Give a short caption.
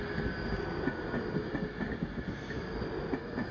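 Class 390 Pendolino electric train passing close by at speed: a continuous rumble of steel wheels on rail with many rapid clicks as the wheels run over the rail joints.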